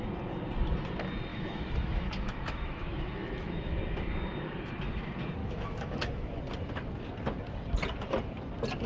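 Steady machinery noise with a faint high, steady whine. Over it come scattered sharp metallic clicks and clanks from weapons-loading gear, thickest in the last few seconds.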